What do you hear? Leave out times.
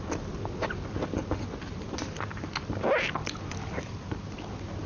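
Close-up biting and chewing of fried skewers: irregular crunches.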